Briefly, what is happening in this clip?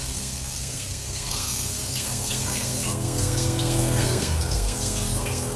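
Shower running.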